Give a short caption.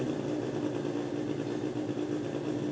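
Turbocharged BMW S14B20 2.0-litre four-cylinder in a BMW E36 race car idling steadily during warm-up, heard from its side-exit exhaust.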